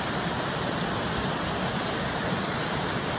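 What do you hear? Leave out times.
Mountain stream rushing over boulders in white-water rapids, a steady, even rush of water.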